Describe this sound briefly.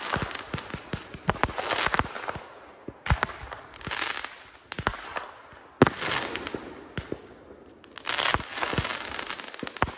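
Consumer 1.4G fireworks going off.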